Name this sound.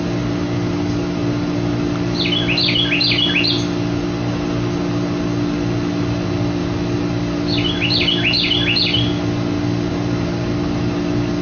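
bird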